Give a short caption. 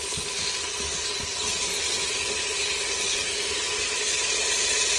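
Chopped vegetables sizzling as they go into hot oil in a pressure cooker: a steady frying hiss that starts suddenly, with a few sharp clicks of a spoon against the pot as they are stirred.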